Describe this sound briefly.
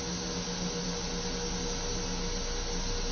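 Steady running noise of an M7 commuter railcar heard inside its restroom: a constant hum and hiss with a steady mid-pitched tone.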